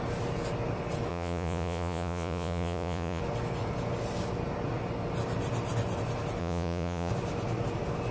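Pencil scratching on paper in short, irregular shading strokes as a portrait is sketched, over a steady low hum.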